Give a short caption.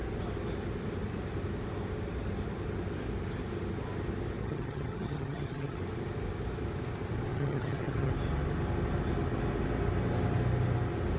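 Inside a Mercedes-Benz Citaro city bus on the move: the steady drone of its diesel engine and road noise through the cabin.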